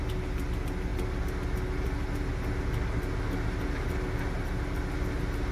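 Debris flow of mud and rocks pouring down a landslide gully: a steady rushing noise that stays even, strongest in the low end.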